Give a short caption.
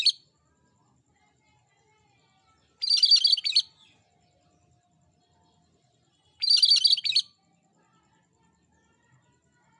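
Cucak kerinci (cream-striped bulbul) calling.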